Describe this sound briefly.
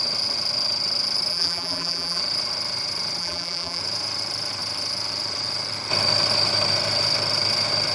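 Metal-cutting machine tool running and cutting steel, with a steady high whine over the machine's running noise; the sound changes abruptly several times.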